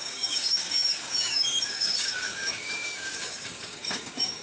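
A caboose train of freight cars and a wooden-style caboose rolling slowly past on steel wheels, with a thin high squeal from the wheel flanges on the rails. A couple of sharp clicks of wheels over rail joints come about four seconds in.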